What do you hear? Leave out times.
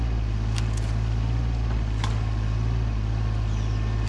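Yanmar SV17ex mini excavator's three-cylinder diesel engine running steadily under work.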